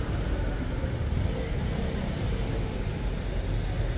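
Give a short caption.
City street traffic: cars and other vehicles running and passing, a steady low rumble.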